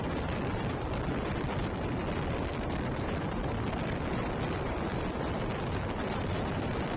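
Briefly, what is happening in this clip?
Wind buffeting the microphone over the steady rumble of a passenger train running at speed, heard from outside the coach window.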